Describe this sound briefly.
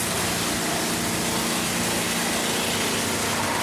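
PDQ ProTouch Tandem friction car wash running: a steady motor hum from the gantry and its spinning foam brushes over a haze of spraying water.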